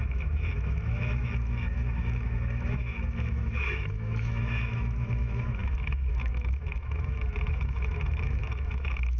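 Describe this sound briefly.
ATV engine running under load while the quad is ridden over muddy, rough ground.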